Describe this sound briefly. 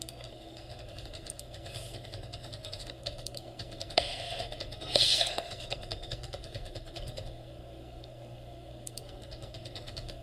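Computer keyboard being typed on in short bursts of clicky keystrokes, separated by pauses, while code braces are moved around in an editor.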